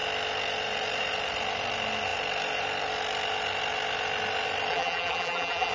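A motor running steadily: an even mechanical drone with a constant high whine above it.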